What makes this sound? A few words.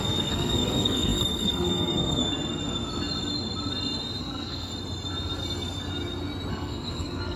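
commuter train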